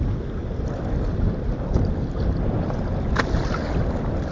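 Wind rumbling on the microphone over waves slapping the boat's hull, with two sharp splashes near the end as a hooked musky thrashes at the surface beside the boat.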